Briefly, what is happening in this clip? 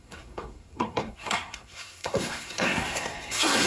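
Irregular light plastic clicks and taps with rubbing from hands fitting cable plugs into a manifold controller and pressing thermal actuators onto the manifold valves, which are not clipping on smoothly.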